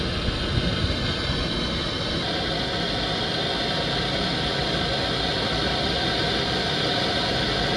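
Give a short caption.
Hand-held gas blowtorch flame burning steadily, a continuous hissing rush, as it heats a partly blocked DPF fuel vaporizer to burn off carbon.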